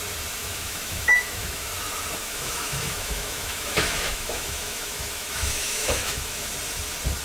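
Venison steaks sizzling steadily in a hot pan, with a few light clinks and knocks of kitchen utensils.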